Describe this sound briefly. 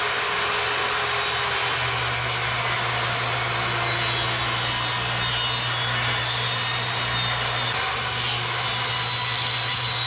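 Electric circular saw running and cutting phenolic board, a loud steady whine and rasp of blade in the board, changing abruptly a few times between cuts.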